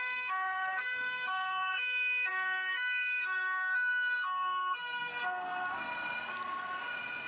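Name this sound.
siren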